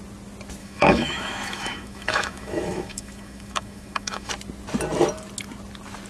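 A plastic cup set down on a wooden table with one sharp knock about half a second in, then chopsticks clicking against the noodle bowl and chewing of noodles.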